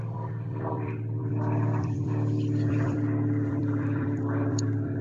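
Small propeller aircraft passing overhead, its engine running steadily and growing a little louder about two seconds in.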